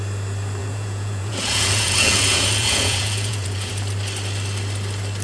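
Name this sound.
sewing machine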